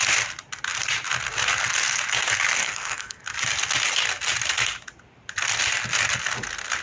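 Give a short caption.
Stickerless 3x3 speed cube being turned very fast in a speed solve: dense runs of rapid clicking and clacking from the layers, broken by short pauses.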